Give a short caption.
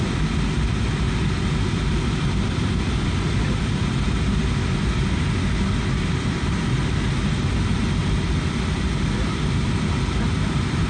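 Boeing 757-200 cabin noise while taxiing: the jet engines running at idle, a steady low rumble with faint steady tones above it.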